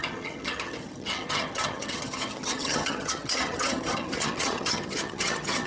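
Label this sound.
bolt tightening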